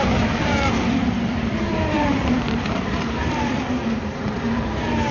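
Racing car engines going past one after another, each engine note dropping in pitch as it passes.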